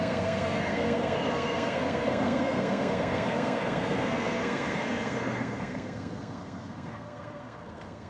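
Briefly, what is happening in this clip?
Double-stack freight train rolling past on a curve.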